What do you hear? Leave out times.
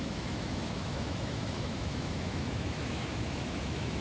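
Muddy river water pouring over a low masonry weir and churning in the pool below: a steady, unbroken rush of water.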